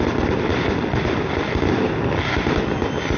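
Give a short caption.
Aerial firework shells bursting in rapid succession: a dense, unbroken run of booms and crackling reports.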